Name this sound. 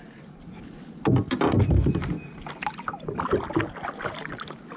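kayak paddle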